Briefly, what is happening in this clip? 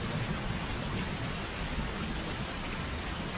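Heavy rain falling steadily in a thunderstorm, with low rolls of thunder that swell and fade several times.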